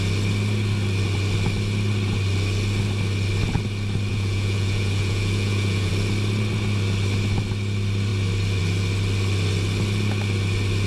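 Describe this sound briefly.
Caterpillar tractor's diesel engine running steadily under load while pulling a cultivator through the soil, heard from inside the cab as a constant low drone.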